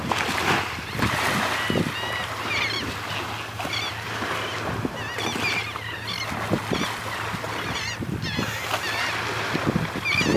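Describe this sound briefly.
A flock of water birds calling over and over in short, high calls, over a steady background hiss, with a few brief low bumps.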